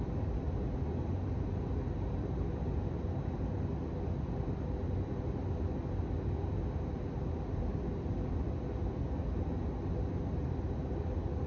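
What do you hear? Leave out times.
Steady cabin noise inside an Airbus A319-100 in flight on approach: the low rumble of its CFM56 jet engines and the rush of airflow over the fuselage, with a faint high whine held on one note.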